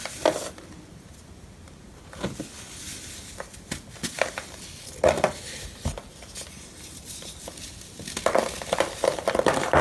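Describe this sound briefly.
A large block of dried baking soda being crushed and crumbled by hand: irregular crunches and sharp cracks as chunks break off, with softer powdery crumbling between them.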